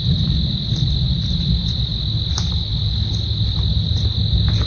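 Night insects trilling in chorus: a steady, unbroken high-pitched trill, faint.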